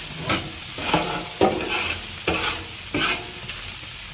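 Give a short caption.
Chorizo, diced potatoes and egg sizzling on a hot griddle.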